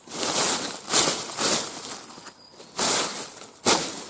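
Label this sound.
footsteps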